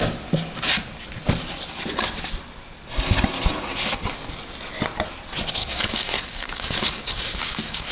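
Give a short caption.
A cardboard box being opened and unpacked by hand: packaging crinkles and rustles, with many sharp clicks and knocks of handling.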